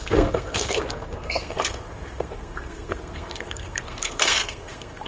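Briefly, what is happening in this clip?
Red-hot 4140 steel being oil-quenched in a bucket of vegetable oil to harden it.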